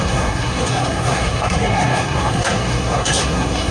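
A few scattered sharp metallic clicks and clinks around steel calf feeding bowls and a metal feeding rail, the loudest about two and a half seconds in, over a steady low rumble.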